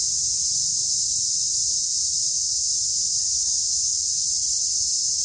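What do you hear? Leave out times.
A steady, high-pitched drone from a loud chorus of insects, unbroken throughout.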